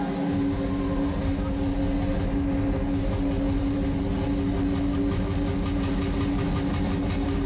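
Live rock drum kit played hard and fast, dense drum and cymbal strokes over a sustained low droning chord, loud and amplified in an arena.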